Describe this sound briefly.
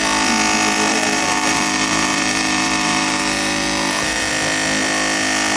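Chris Christensen Artemis cordless pet clipper running with a steady, even buzz while its blade is held in a cup of blade wash solution, the liquid churning against the moving blade to clean out hair and oil.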